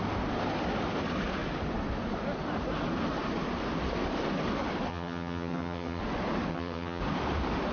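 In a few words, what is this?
ocean waves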